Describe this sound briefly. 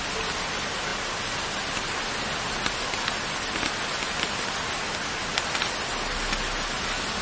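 Night chorus of crickets: a steady, very high-pitched, fast-pulsing chirring over a soft hiss.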